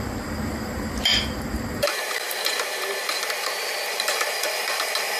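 A metal ladle clinks once sharply against a cooking pot about a second in, with a brief ring, followed by a scatter of small light clicks and ticks of utensil against pot.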